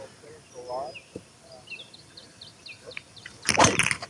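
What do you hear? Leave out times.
A golf driver strike.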